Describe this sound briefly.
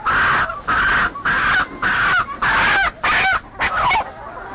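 Chickens clucking and cackling, a continuous run of short, repeated calls.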